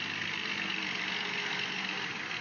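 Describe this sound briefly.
Dump truck's diesel engine running steadily.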